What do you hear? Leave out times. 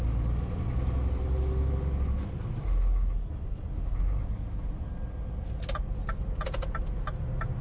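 Scania S500's V8 diesel heard from inside the cab as the truck pulls away, its note rising with the revs and falling back at each gear change, several times over.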